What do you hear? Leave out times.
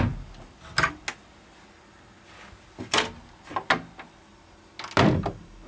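Wooden cabinet and closet doors being opened and shut: a series of sharp knocks and clicks, spaced irregularly.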